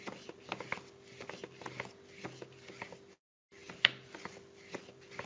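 Paintbrush scrubbing and stroking across wet paint on paper, blending the colours: a run of short, irregular scratchy strokes over a steady low hum. The sound cuts out completely for a moment about three seconds in.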